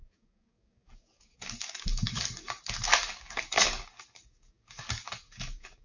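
Trading card pack's foil wrapper crinkling and tearing as it is ripped open by hand, starting about one and a half seconds in, with lighter crinkles and rustles near the end as the wrapper is pulled off the cards.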